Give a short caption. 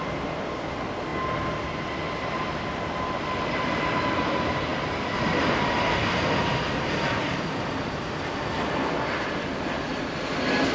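Airbus A320neo jet engines at takeoff power.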